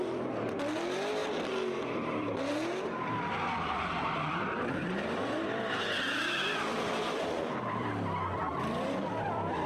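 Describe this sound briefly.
A car engine revving hard over and over.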